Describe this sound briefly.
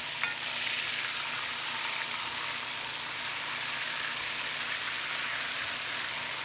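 Curry-seasoned chicken wings sizzling loudly and steadily in hot oil as they sear in a pot after the curry has been fried in the oil, while being stirred.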